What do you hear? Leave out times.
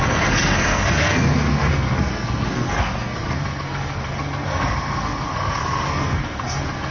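A motor vehicle's engine running under broad road noise.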